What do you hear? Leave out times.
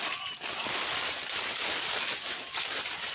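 Leafy coffee branches rustling as they are handled and stripped by hand, with scattered sharp ticks of coffee cherries dropping onto the tarp below.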